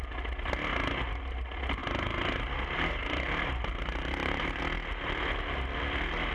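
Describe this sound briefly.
Dirt bike engine revving up and down with the throttle while riding a rough trail, with a heavy low wind rumble on the bike-mounted microphone.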